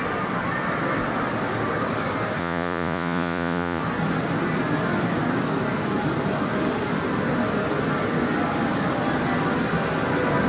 pachinko parlor
Pachinko is a Japanese gaming device used for amusement and prizes.
Setagaya, Sakurashinmachi, ２丁目１０ 都道427号線